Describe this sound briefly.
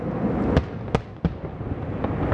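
Aerial firework shells bursting in a display.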